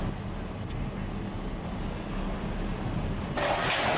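Vehicle engine running with a low steady hum. About three and a half seconds in, the sound changes abruptly to a louder, rougher noise.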